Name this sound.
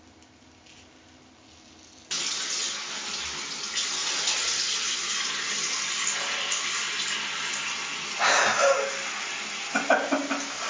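water tap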